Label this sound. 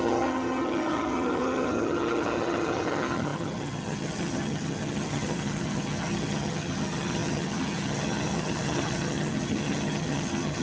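freight train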